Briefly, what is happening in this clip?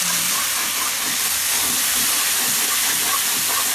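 Food frying in hot oil in a pan, a steady sizzle.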